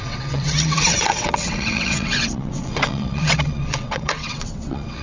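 An Axial SCX24 micro RC crawler's small electric motor and drivetrain whining, rising and falling in pitch with the throttle. It is broken by sharp clicks and knocks of the little truck against the course, the loudest a little under one and a half seconds in and another toward the end.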